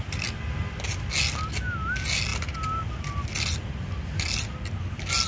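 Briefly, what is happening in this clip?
Small bird giving short, repeated warbling whistles over a steady low rumble, with sharp crackles scattered throughout.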